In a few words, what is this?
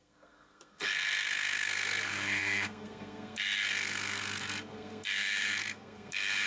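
electric arc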